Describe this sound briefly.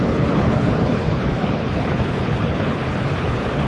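Ocean surf washing onto a sandy beach.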